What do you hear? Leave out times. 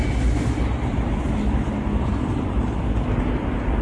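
Wind buffeting the microphone on an open rooftop: an uneven, gusting low rumble.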